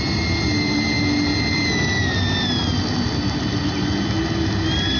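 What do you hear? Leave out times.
70 mm electric ducted fan of a radio-controlled MiG-15 model jet whining at taxi throttle, its pitch stepping down and up as the throttle is moved.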